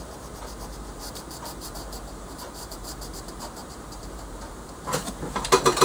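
Yellow colored pencil shading on coloring-book paper: faint, even scratchy strokes. About four and a half seconds in, a short clatter of clicks and knocks, louder than the shading.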